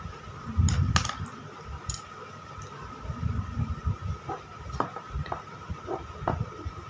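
Scattered light clicks and taps at irregular intervals, sharpest in a short cluster about half a second in, over a faint steady high whine and low rumbling handling noise.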